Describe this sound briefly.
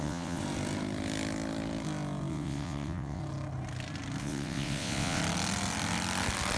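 Several racing lawn mower engines running hard, their pitch repeatedly rising and falling as they lap.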